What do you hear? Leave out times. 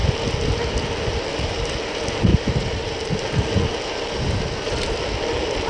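Wind buffeting a handlebar-mounted camera's microphone on a moving bicycle, with steady road noise and a few low thumps.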